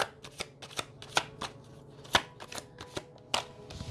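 A deck of tarot cards being shuffled by hand: a string of sharp, irregular card slaps, about three a second.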